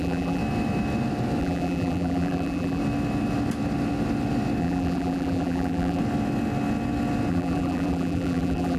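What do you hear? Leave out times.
Cabin sound of an Airbus A321-200 climbing after takeoff.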